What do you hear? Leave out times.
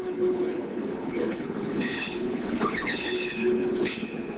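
Freight wagons rolling through the marshalling yard's points, steel wheels squealing in short high-pitched notes, with clicks and clanks over the rail joints.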